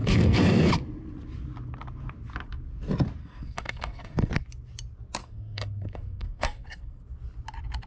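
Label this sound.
cordless drill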